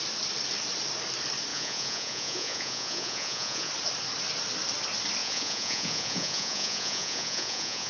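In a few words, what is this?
fountain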